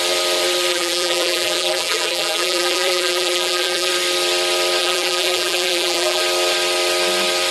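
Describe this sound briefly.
Pumpkin J-J1110 200 W jigsaw cutting through 62 mm thick pine at top speed on cutting-action setting 0, a steady motor whine and blade rasp, with the dust extractor on its dust port running along. On setting 0 the cut goes slowly through the thick board.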